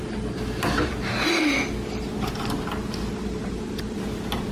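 A few light clicks of small plastic LEGO bricks being handled and pressed together, over a steady low room hum, with a brief soft sound about one and a half seconds in.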